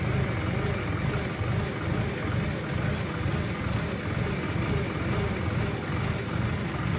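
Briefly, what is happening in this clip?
Hydra crane's diesel engine running steadily at a low, even speed.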